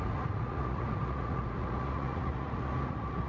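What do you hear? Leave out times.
Car driving at highway speed, heard from inside the cabin.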